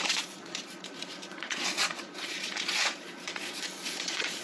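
Crinkling and rustling of small Sazón seasoning packets being opened by hands in disposable plastic gloves: a series of short crinkles, the loudest about two and three seconds in.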